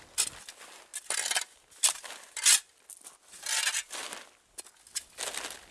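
A steel shovel blade repeatedly scraping and scooping into loose soil, the dirt tossed onto the edge of a polyethylene plastic sheet to bury it in a trench. It comes as a series of irregular scrapes and crunches a second or so apart.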